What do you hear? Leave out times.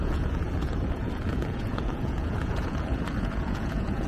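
Traffic on wet city streets: a steady low rumble of engines with the hiss of tyres on the wet road.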